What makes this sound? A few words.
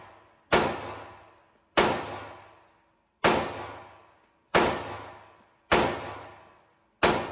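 pistol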